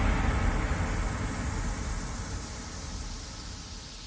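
A steady rushing noise that fades away gradually, its hiss slowly dulling as it dies down.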